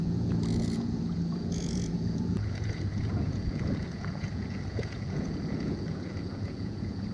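Small boat motor running with a steady hum that drops to a lower pitch about two and a half seconds in, with two brief hisses about a half and one and a half seconds in.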